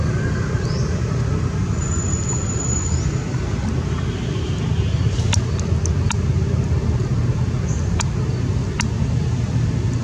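Steady low outdoor rumble, like distant road traffic or wind, with several sharp clicks in the second half.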